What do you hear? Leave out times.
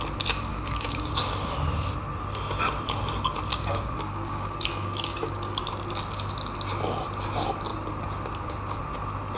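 Close-miked chewing of braised pork hock (humba): wet chewing and lip smacks with many small mouth clicks, over a steady background hum.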